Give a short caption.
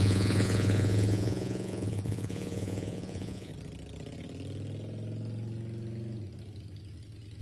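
Harley-Davidson Sportster Iron 883's air-cooled V-twin running steadily through freshly wrapped straight pipes.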